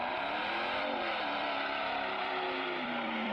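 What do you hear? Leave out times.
Pickup truck doing donuts: the engine revs up and falls back again and again while the spinning rear tyres squeal and skid.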